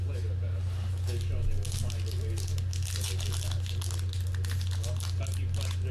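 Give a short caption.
Foil trading-card pack and plastic wrapper crinkling and tearing as they are handled and opened, in a run of short irregular crackles with a couple of sharper snaps. A steady low electrical hum runs underneath.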